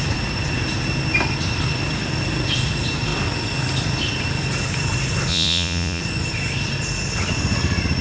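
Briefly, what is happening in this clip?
Steady outdoor background noise: a low rumble with two constant high-pitched tones and scattered faint chirps and ticks.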